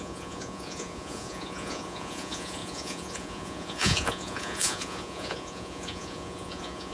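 Two sharp clicks, the first the louder, less than a second apart near the middle, as eyeliner pens are swapped on the makeup table, over a faint steady room hum.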